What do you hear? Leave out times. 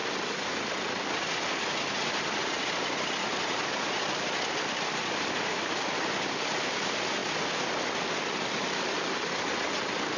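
Aircraft piston-engine start-up sound played by the sound unit of a 1/72 scale Fairchild C-119G Flying Boxcar model.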